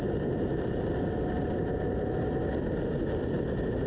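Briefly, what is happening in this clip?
Yamaha MT-10 motorcycle, a crossplane inline-four, cruising at a steady road speed, heard from a GoPro mounted on the bike: a loud, steady rush of wind noise over the microphone with the engine running underneath.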